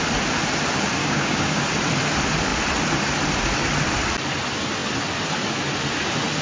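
Steady rush of a flowing river, an even noise without distinct splashes; its low rumble drops away suddenly about four seconds in.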